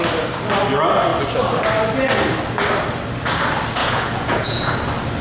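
Table tennis balls clicking off tables and paddles, several irregular clicks a second.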